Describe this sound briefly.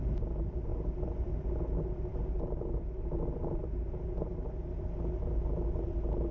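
Wind buffeting the microphone of a moving motorcycle, with the motorcycle's engine running steadily at cruising speed underneath.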